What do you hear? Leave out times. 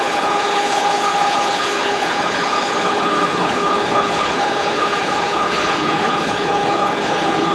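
Napkin paper folding machine running.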